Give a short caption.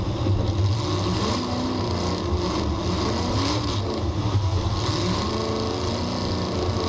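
V8 dirt-track race car engine heard from on board, running loud, its pitch rising and falling again and again as the throttle is worked.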